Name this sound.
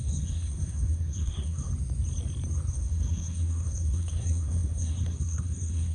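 cat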